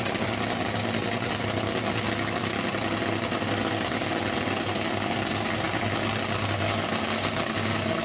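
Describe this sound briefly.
Top Fuel dragster's supercharged nitromethane V8 running steadily.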